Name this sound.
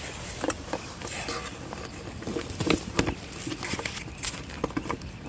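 tapping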